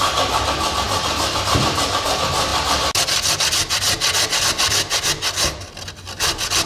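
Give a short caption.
Fast, rhythmic scraping strokes in several stretches, each broken off by a sudden cut.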